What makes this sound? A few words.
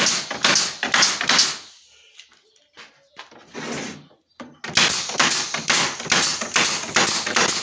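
nail gun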